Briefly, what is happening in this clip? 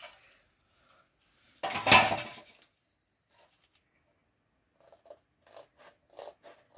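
Hand work on a cardboard template.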